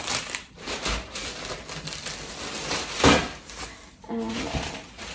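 Rummaging and handling of shopping items, with rustling and small clatters and one louder knock about three seconds in; a brief murmur of a voice follows shortly after.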